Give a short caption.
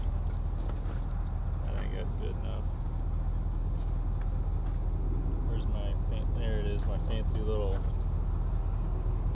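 Diesel pickup truck engine idling steadily, with trailer safety chains clicking and clinking now and then as they are crossed and hooked up at the hitch.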